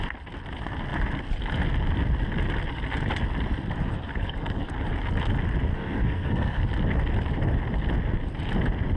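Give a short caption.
Mountain bike running fast down a dry dirt trail: a steady rumble of tyres on the ground with frequent knocks and rattles of the bike over bumps, under heavy wind buffeting on the action camera's microphone.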